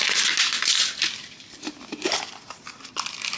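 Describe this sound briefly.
Plastic wrapping crinkling as shrink wrap is peeled off a plastic surprise egg and the cellophane packet inside is handled.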